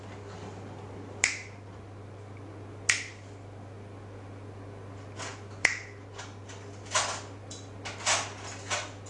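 Sharp finger snaps, four of them a few seconds apart, with a run of softer, short hissing noises between them in the second half.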